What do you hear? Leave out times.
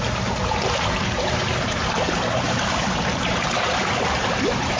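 Water trickling and splashing in a tank crowded with red tilapia, a steady running-water sound with a few brief louder splashes.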